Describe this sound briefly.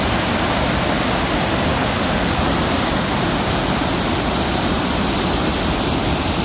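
Small waterfall pouring over a mill weir into churning white water: a steady, unbroken rush of falling water.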